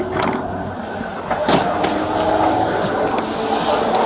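Rustling and knocking of upholstered deck cushions being pressed and moved right against a body-worn camera's microphone, with a few sharp knocks, the loudest a little under two seconds in, over steady background noise.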